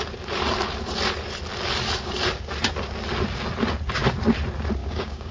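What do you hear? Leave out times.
Soaked sponges squeezed over and over by gloved hands in a thick lather of dish soap and baking soda: wet squelching and the crackle of foam bubbles popping, in an uneven run of squeezes.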